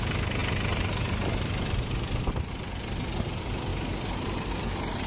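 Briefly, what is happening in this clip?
Mahindra Yuvo tractor engine running steadily under load, powering a groundnut thresher, with the thresher clattering as groundnut plants are fed into it.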